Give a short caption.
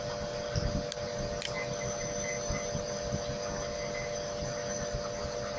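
Steady electrical hum with a few fixed tones, the background noise of a voice-over microphone setup.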